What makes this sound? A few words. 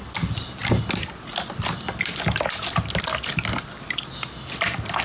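slime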